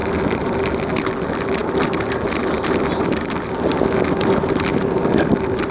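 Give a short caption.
Bicycle rolling over a dirt and gravel road: tyres crunching, with scattered clicks and rattles over a steady hum.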